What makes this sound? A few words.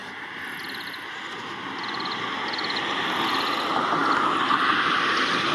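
vehicle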